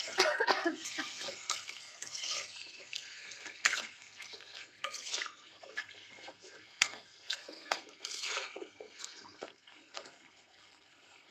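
Steel spoon stirring and scraping diced potatoes and eggplant in a non-stick frying pan, with irregular clinks of spoon on pan and two sharper knocks, about 3.5 and 6.5 seconds in.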